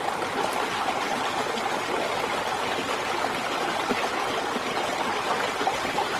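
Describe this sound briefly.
A small rocky forest stream flowing steadily over stones.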